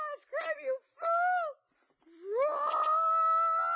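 A child's high voice making wordless sounds: three short wavering cries, then a long rising howl held for about a second and a half.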